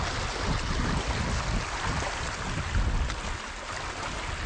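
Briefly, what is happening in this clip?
Water rushing steadily through a breach pulled open in a beaver dam, the dammed-up pond draining through the gap.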